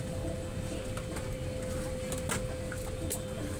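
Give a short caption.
Steady airliner cabin noise, a low rumble of ventilation with a faint steady hum, during boarding.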